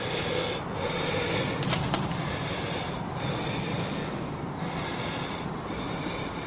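A person puffing and breathing hard close to the microphone, with a new breath about every second. There are a few sharp clicks about two seconds in.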